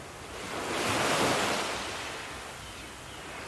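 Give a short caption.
Ocean waves washing onto a beach.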